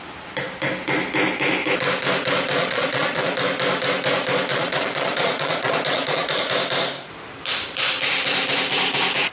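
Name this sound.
hammer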